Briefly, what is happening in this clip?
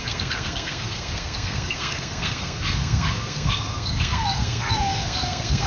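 Outdoor ambience.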